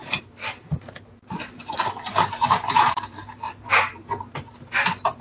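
Sugar water being stirred in a glass bowl: a utensil clicking and tapping lightly and irregularly against the glass.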